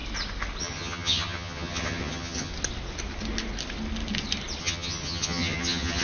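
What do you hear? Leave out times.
Several cats crunching dry kibble, a scatter of short, irregular clicks and crunches, with a few bird chirps behind.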